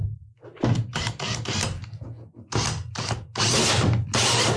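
Cordless drill spinning a hole saw into a drywall ceiling. A steady motor hum runs under grinding that comes in several pushes as the saw bites into the gypsum, loudest over the last second and a half.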